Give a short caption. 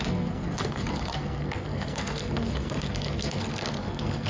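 Baking paper and a plastic glove crinkling and rustling in irregular small crackles as the paper is peeled off the sides of a freshly baked sponge cake.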